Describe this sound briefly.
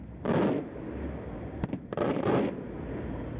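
Aerial fireworks shells bursting.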